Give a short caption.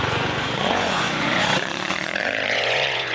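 Several motocross bikes riding a dirt track, their engines revving up and down in overlapping rising and falling pitches as the riders accelerate and shift.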